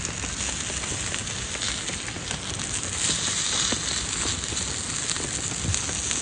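Sausages sizzling and spitting in hot oil in a small cast-iron skillet over campfire embers, a steady frying hiss with small crackles throughout; the pan is hot enough that they brown quickly.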